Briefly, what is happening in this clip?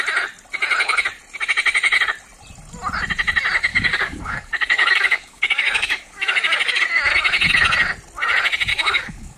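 Chorus of European green frogs (water frogs) calling.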